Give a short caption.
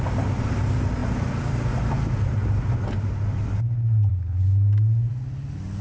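C6 Corvette Z06's 7.0-litre LS7 V8 through long-tube headers, a catless X-pipe and stock NPP mufflers, heard from inside the cabin. It cruises with a steady low drone.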